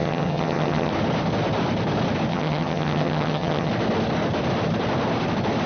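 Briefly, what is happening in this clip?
Supercharged Top Fuel dragster V8 running in the pits while being tuned, a loud, rough, steady roar.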